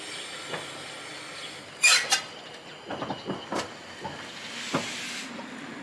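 Steam railmotor starting away: steady steam hiss, then a short sharp burst about two seconds in, followed by a few separate exhaust beats, a single knock and a spell of hissing steam.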